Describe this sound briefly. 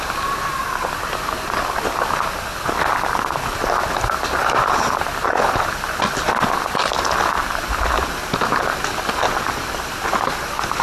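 Footsteps crunching on a gravel trail at a walking pace, uneven and fairly faint.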